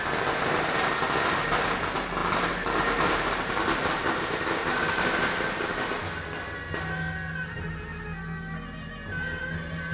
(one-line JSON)
{"title": "大仁街, Tamsui District - Temple Fair", "date": "2017-05-30 18:48:00", "description": "Temple Fair, Parade Formation, firecracker", "latitude": "25.18", "longitude": "121.44", "altitude": "45", "timezone": "Asia/Taipei"}